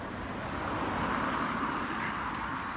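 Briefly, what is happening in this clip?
French bulldog panting in quick, short breaths while walking on a leash.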